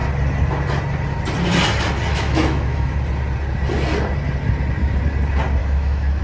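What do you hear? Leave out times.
Diesel semi-truck engine idling with a steady low hum.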